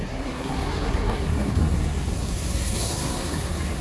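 Class 166 Networker Turbo diesel multiple unit arriving at the platform close by: a steady low diesel engine drone under the rumble of wheels on the rails.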